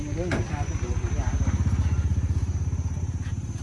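Small motorcycle engine running close by with a fast, even low putter that swells and then fades over about three seconds. A voice is heard briefly at the start, and a sharp click comes near the end.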